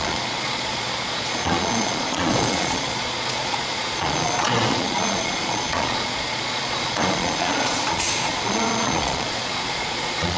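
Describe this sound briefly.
Simco CNC-635RW CNC spring-forming machine running.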